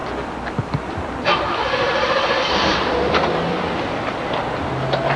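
Outdoor traffic noise, with a motor vehicle passing that swells up and fades away in the first half, and a few scattered clicks.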